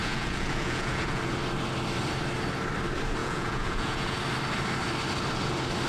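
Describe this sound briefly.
Claas Lexion combine harvester running under load while harvesting barley: a loud, steady engine and threshing drone with a constant low hum, swelling slightly now and then.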